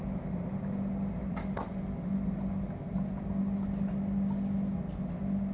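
A steady low mechanical hum runs throughout. Over it, an Alaskan Malamute gnaws a hard chew treat held between its paws, making faint clicks of teeth on the treat and one sharper crack about one and a half seconds in.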